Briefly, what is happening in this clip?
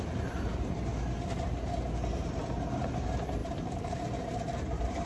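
Steady low rumbling noise with a constant mid-pitched hum running through it.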